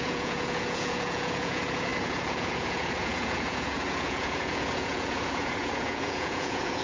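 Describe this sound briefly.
Fire engine's diesel engine idling at the curb.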